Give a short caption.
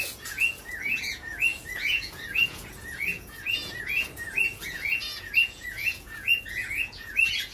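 Small finches chirping in an aviary.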